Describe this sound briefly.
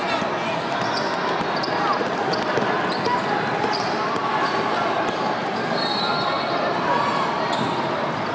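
A basketball bouncing on the court during play, with the hubbub of many voices from players and spectators echoing through a large hall.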